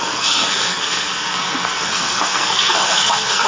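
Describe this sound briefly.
Tap water running steadily and splashing as hair is soaked under it, with small swells and dips as the head moves in the stream.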